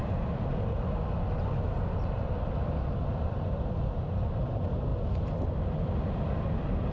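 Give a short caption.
Steady rushing wind noise on the microphone of a camera mounted on a moving bicycle, mixed with road noise from rolling along smooth asphalt.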